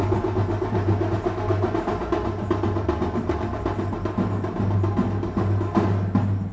People playing drums at night for the Goddess Durga.
12 October 2015, 23:39